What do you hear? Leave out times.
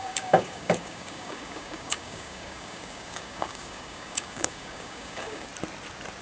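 Close-up eating sounds of someone eating rice by hand: scattered wet mouth clicks and smacks of chewing, irregularly spaced.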